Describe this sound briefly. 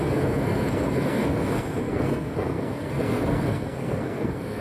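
Canal express boat under way at speed.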